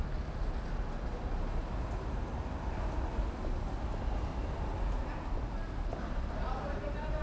Trapani Train Station, radio talk in the loudspeakers from the station.